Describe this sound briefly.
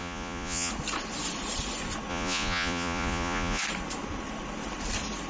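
A sheet of plain paper being handled and rustled, in a few short bursts.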